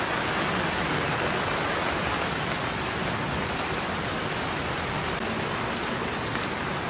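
Rain falling steadily on a wet paved street: an even hiss with many small drop ticks.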